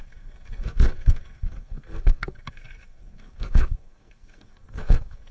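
Wheels of a dog-pulled dryland rig rolling over a rough dirt trail, with a rushing noise and about six sharp knocks and rattles as the rig and camera jolt over bumps.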